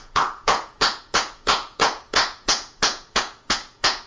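Playback of three overdubbed tracks of hand clapping, layered so it sounds like several people clapping together in a steady rhythm, about three claps a second. The tracks are mixed with one louder and panned to the left and right.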